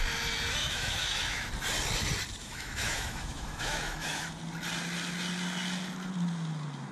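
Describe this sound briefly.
Arrma Kraton EXB 1/8-scale RC truggy's brushless motor running in repeated bursts of throttle, its small foam tyres spinning and sliding for grip while it drifts.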